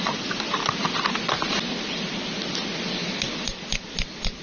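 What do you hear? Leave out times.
Hammer tapping a steel screwdriver against the oil seal in a tiller's wheel-axle seal housing to work the seal out.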